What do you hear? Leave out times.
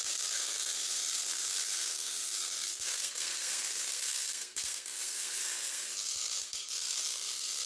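Electric arc welding on steel: a steady crackling sizzle of the welding arc.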